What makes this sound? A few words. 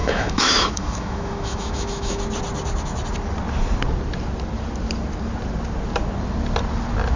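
drawing tool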